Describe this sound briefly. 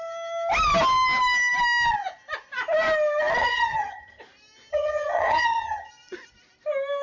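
A Jack Russell–beagle mix dog howling along with a woman who howls at it: a series of about five long, loud howls that rise and fall in pitch, with short gaps between them.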